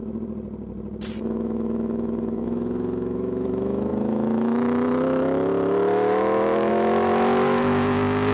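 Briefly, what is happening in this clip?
Yamaha YZF-R1 60th Anniversary Edition's crossplane inline-four through an Arrow Pro race exhaust, heard from the rider's seat.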